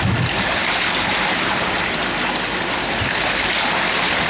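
Water running steadily from a pipe and splashing as a person washes under it.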